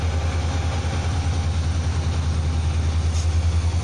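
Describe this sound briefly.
Heavy SNTF diesel locomotives working as a freight train pulls out.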